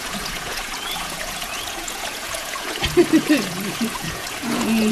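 Steady trickle of flowing river water. About three seconds in, a man starts laughing, briefly at first and then in a longer wavering laugh near the end.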